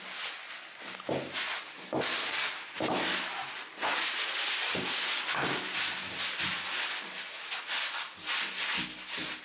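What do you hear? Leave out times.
Wooden rolling pin rubbing and scraping back and forth over dough on a cloth-covered table, with a few knocks as it is brought down onto the table.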